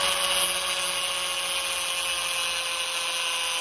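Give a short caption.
Angle grinder with a cut-off wheel cutting through a metal pipe clamped in a bench vise, running steadily with its whine slowly sinking in pitch as it bears down.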